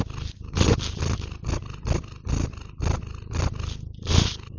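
A domestic cat chewing and smacking at a rice pancake held up to its mouth: quick, wet chewing strokes close to the microphone, about two to three a second.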